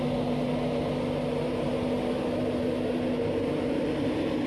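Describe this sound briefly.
LNER Class 91 electric locomotive powering up.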